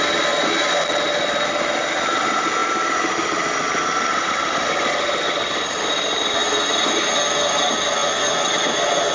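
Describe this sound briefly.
Homemade band saw with a metal-cutting blade sawing through a 1/4-inch steel plate: a steady, high-pitched metallic scraping whine with several held tones.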